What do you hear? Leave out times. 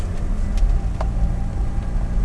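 Volkswagen Saveiro G4 pickup driving at about 40 km/h, heard from inside the cabin: a steady engine and road rumble, with a few sharp clicks or knocks.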